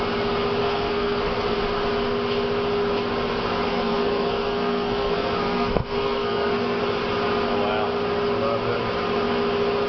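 Ribbon mixer running, its drive giving a steady mechanical hum with two held tones, one low and one a little higher, as the ribbon agitator turns powder in the trough.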